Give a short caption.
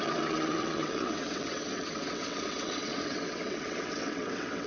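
Whine of the electric motors and geared drivetrains of RC scale crawler trucks creeping along a dirt trail.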